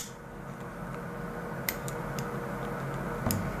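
A disposable lighter struck with one sharp click just after the start, then a faint steady hiss as the flame melts the end of a polypropylene cord to seal it, with a few faint ticks.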